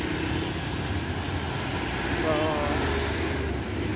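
Steady low rumble of a pet trolley's wheels rolling over rough concrete pavement, with a brief voice about two and a half seconds in.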